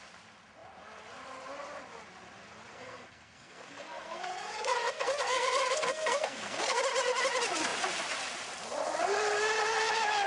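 Electric RC speedboat running flat out on a 6S lithium battery pack: a high motor whine that rises about three and a half seconds in, dips twice and comes back up, over the hiss of spray thrown up by the hull and propeller.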